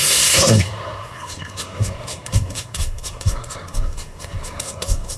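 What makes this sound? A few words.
faucet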